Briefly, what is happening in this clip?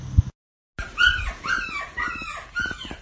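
German Shepherd with a plush toy in its mouth.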